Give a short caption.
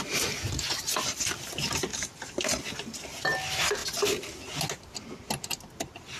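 Irregular clicks, knocks and light metallic clinks of tools and parts being handled in a car's engine bay.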